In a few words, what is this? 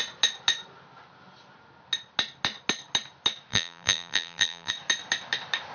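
screwdriver chisel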